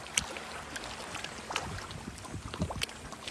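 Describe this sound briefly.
Shallow seawater lapping and splashing in small irregular ticks and slaps.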